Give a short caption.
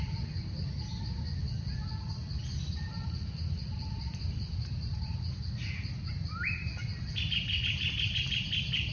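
A steady high insect drone runs throughout.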